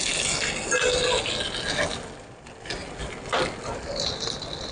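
Food tumbling and frying in a stir-fry robot's rotating drum wok, a soft sizzle and stir. About three and a half seconds in, a stainless steel bowl knocks once on the steel counter, and a faint high tone comes in near the end.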